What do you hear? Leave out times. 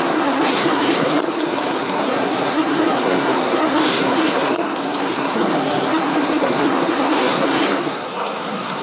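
CNC glass drilling machine running, its spindle humming steadily over a hiss of coolant water.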